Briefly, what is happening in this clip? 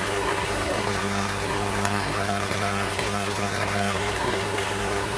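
Steady electrical mains hum with a low buzz, unchanging throughout.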